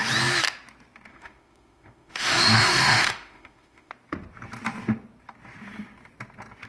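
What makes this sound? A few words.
drill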